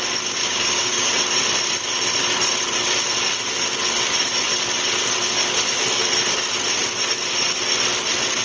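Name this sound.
lathe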